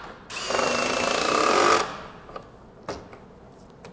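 Milwaukee Surge hydraulic impact driver driving a screw into wood. Its rapid hammering starts about half a second in and runs for about a second and a half, then stops. A few light clicks follow as the next screw is handled.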